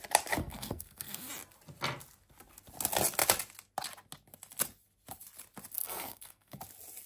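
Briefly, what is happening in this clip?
Clear plastic shrink wrap crinkling and tearing as it is peeled off a cardboard box.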